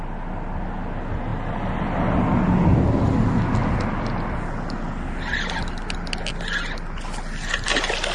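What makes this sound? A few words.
fish splashing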